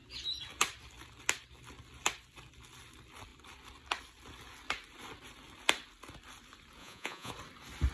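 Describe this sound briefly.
Plastic bubble wrap being popped bubble by bubble between the fingers: sharp single pops at irregular intervals, now and then in quick clusters, over the crinkling of the plastic sheet.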